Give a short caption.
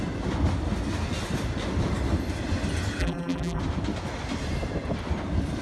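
BNSF intermodal freight train's flatcars, loaded with truck trailers, rolling past close by. The wheels make a steady loud rumble with repeated clicks as the wheel sets cross rail joints.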